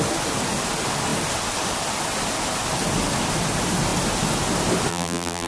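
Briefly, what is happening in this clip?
Steady rain falling during a thunderstorm.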